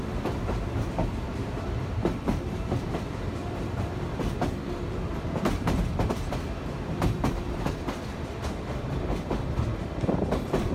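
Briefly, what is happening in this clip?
Sagano Romantic Train carriage running on the rails: a steady rumble with irregular clacks and knocks of the wheels.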